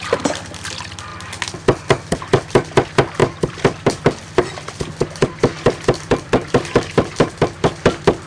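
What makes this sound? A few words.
cleaver chopping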